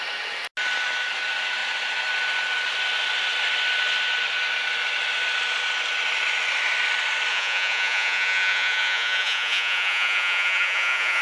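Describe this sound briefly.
HO scale model train running on the layout track: a steady high whine from the motor and gearing over the rattle of the wheels on the rails.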